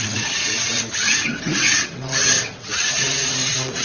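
LEGO Mindstorms NXT robot's geared servo motors whirring in short stop-start bursts as it drives and turns through the maze. The whirring has a rasping edge.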